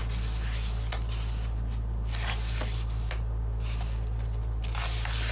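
Paper pages of a handmade journal being turned and handled: soft rustles and slides with a few light ticks, about one every second, over a steady low hum.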